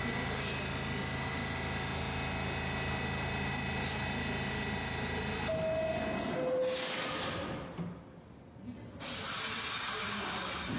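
New York City Subway train standing at the platform, its equipment humming steadily. About five and a half seconds in, a falling two-tone door chime sounds, followed by a loud burst of hiss as the doors close.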